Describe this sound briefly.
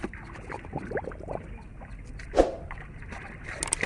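Catfish thrashing in shallow muddy water, irregular splashes and wet slaps.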